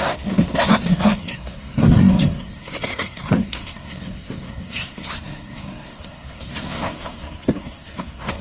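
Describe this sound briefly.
Crickets shrilling steadily, with scattered knocks and rustles of handling on top.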